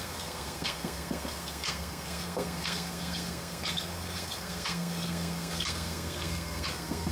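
A clock ticking faintly and evenly, about once a second, over a low steady hum, with soft irregular scratching of a marker writing on a whiteboard between the ticks.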